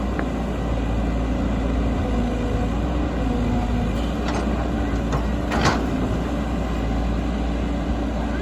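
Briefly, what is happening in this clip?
Caterpillar 312 hydraulic excavator's diesel engine running steadily under digging load, with a steady hydraulic hum, while the bucket tears at earth and roots. About ten sharp knocks and cracks come at irregular intervals.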